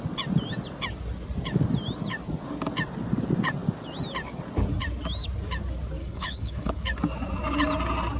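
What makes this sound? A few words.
insect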